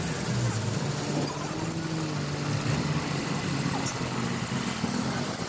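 Water tanker truck's engine running steadily at low revs, over a steady hiss of noise.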